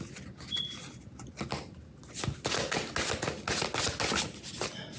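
A stack of small paper affirmation cards being shuffled by hand: soft quick flicks and riffles, a few at first and then a busy run from about two and a half to four and a half seconds in.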